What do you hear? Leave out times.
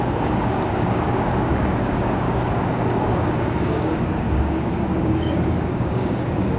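Steady night-street background noise with a constant low hum.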